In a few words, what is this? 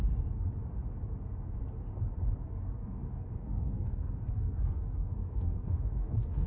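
car interior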